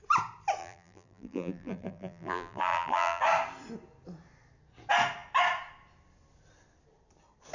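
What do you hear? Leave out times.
Small dog barking in about five bursts of quick, sharp barks with short pauses between, a protest at having its tail blown on.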